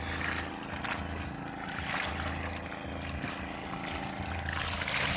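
A boat engine runs steadily with a low, pulsing hum, under splashing and flapping from fish crowded in a net being scooped out of the water, with a louder burst of splashing about four and a half seconds in.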